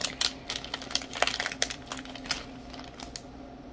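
Plastic packaging being handled with a string of light crinkles and small clicks, dying down about three and a half seconds in.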